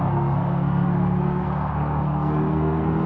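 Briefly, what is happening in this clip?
Steady outdoor road-traffic noise.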